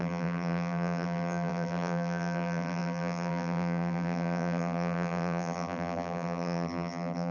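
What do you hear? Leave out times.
Engines of tracked armoured vehicles running as they drive along a road: a steady low drone with a thin high whine above it, its pitch changing abruptly several times.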